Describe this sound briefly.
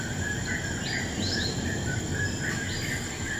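Birds chirping outdoors.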